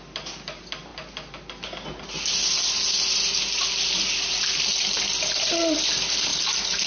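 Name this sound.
water tap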